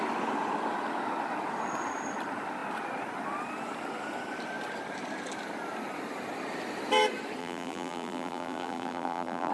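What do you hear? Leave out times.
Steady city street traffic, cars passing along a multi-lane road.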